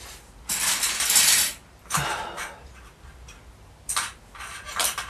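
Small hard parts being handled: a rattling clatter about a second in, a shorter one after it, then a few sharp clicks and clinks near the end.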